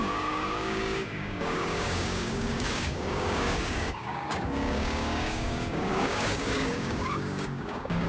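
Car engines revving hard with tire squeals, a loud cut-together stretch of chase sound whose engine pitch jumps and rises from one shot to the next.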